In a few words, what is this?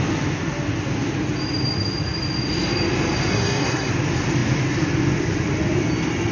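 espresso machine steam wand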